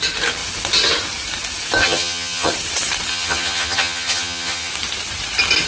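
Shrimp and egg sizzling in a hot wok while a spatula stirs and scrapes them, with scattered sharp clicks of the spatula against the pan. The sizzling cuts off abruptly near the end.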